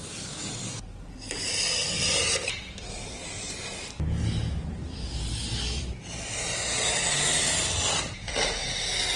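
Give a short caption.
Tolsen snap-off utility knife cutting thick leather along a steel ruler.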